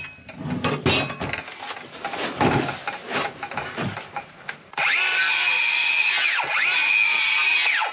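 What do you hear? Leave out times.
Irregular knocks and clatter as the saw and beam are handled.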